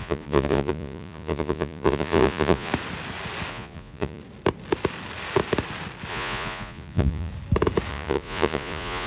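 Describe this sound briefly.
Fireworks display.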